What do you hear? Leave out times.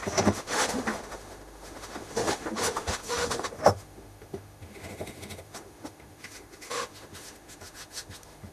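Small metal tools and plates being handled on a workbench: scattered clicks and taps as a caliper and parts are set down and picked up.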